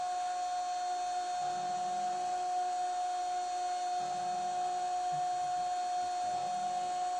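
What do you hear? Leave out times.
24-volt DC drill motor spinning a CD at high speed: a steady, high-pitched whine that holds one pitch.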